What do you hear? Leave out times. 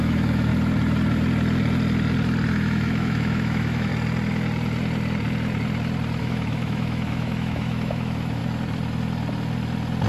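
MV Agusta Brutale Rush 1000's 998 cc inline-four engine idling steadily.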